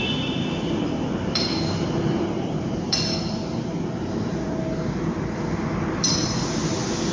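Glass conical flask clinking three times, each a short sharp click with a brief high ring, as it is swirled under the burette during an EDTA titration; the last clink is the loudest. Steady low room noise underneath.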